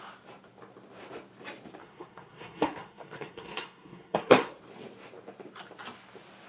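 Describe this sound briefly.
Scattered small metallic clicks and clinks of a ceiling light fixture's metal canopy and mounting hardware being twisted and worked loose by hand.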